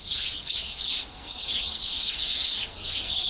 A recording of the flock of house sparrows that congregate in a large honeysuckle that sprawls over a brick shed at the rear of the cottages. A tawny owls calls, the geese occasionally honk at the top of the garden and the blue and great tits squabble on the feeders